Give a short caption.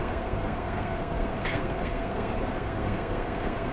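Steady room noise with a constant low hum running under it, broken by a few short, sharp clicks.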